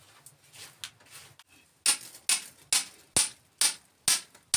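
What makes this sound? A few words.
hammer and chisel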